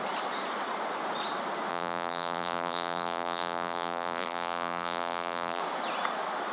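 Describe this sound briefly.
Small birds chirping in short, high calls over a steady background hiss.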